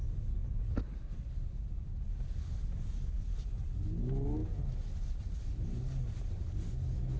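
Mercedes-AMG E 53's engine heard from inside the cabin, pulling hard through a timed run on a snowy ice track, with the revs climbing about four seconds in and again soon after. A short click about half a second in.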